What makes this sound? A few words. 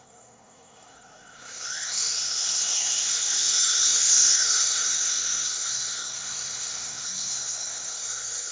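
RC helicopter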